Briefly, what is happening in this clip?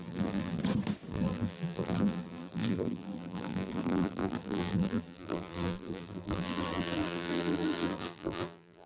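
Cardboard shipping box being opened by hand: irregular scratching, scraping and rustling of the cardboard and its packing, in uneven bursts.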